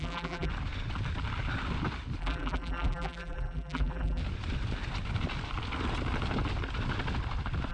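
Mountain bike descending a dirt trail at speed, heard through a GoPro's microphone: steady rumbling tyre and wind noise, with many small clicks and rattles from the bike over rough ground.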